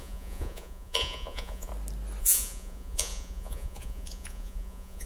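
A beer bottle's crown cap being prised off with an opener: a metallic click with a short ring, then about a second and a half later a short, sharp hiss as the cap lets go, which is the loudest sound, followed by one light click.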